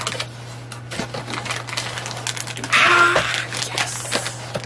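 Light clicks and rustles of a cardboard box and plastic packaging being opened and handled, with a louder crinkling burst about three seconds in. A steady low hum runs underneath.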